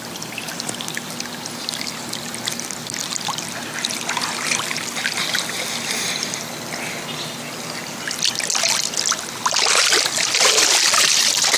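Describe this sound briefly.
Water sloshing and splashing around a camera submerged in a swimming pool. It is muffled and faint, with scattered small clicks.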